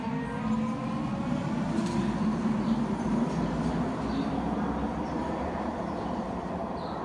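UTDC ICTS light-metro train accelerating away on its linear induction motors. An electric whine finishes climbing in the first moment, then a steady hum and rumble runs as the cars roll past, easing a little near the end.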